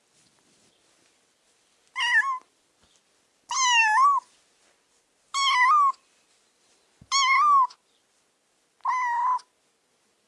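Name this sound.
kitten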